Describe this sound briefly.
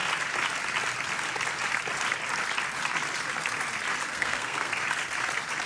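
Audience applause: a few scattered claps.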